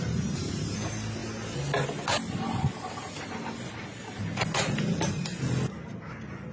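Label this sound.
cordless drill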